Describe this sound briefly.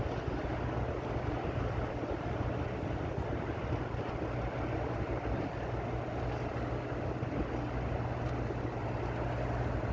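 Steady low engine hum over a constant rushing noise, with no clear changes.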